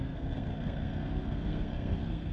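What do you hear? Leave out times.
Yamaha Virago 750 V-twin engine running under way, with wind rushing past; the owner says the bike, fitted with a single-carburettor conversion, runs poorly.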